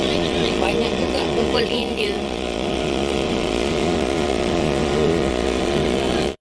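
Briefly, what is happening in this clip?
A small boat's engine running at speed under way.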